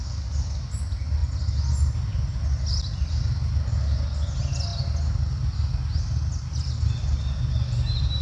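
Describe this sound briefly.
Outdoor ambience of scattered short bird chirps over a steady low rumble.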